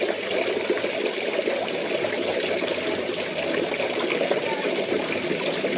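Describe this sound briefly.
Water splashing and trickling steadily into a fish pond, a continuous gurgle.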